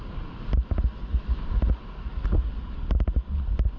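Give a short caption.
Class V whitewater rapid rushing and churning all around a kayak running it, loud and close, with frequent sharp splashes and knocks over the rush.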